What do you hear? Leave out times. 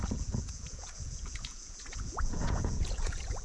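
Water sloshing and knocking.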